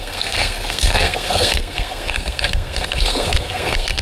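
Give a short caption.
Rushing, churning whitewater of class II rapids heard from a kayak at water level. Frequent splashes and sharp thumps of water strike the boat and camera throughout.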